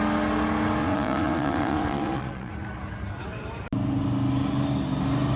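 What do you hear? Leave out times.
Race cars at full throttle in roll races, engines climbing in pitch and dropping back at each upshift. There are two runs.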